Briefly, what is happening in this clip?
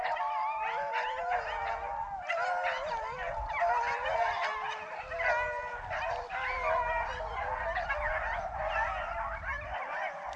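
A pack of rabbit dogs baying together on a rabbit's trail.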